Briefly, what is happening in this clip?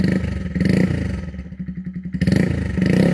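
Honda Monkey 125's single-cylinder four-stroke engine running through a full Akrapovic exhaust with its new header pipe. It idles steadily.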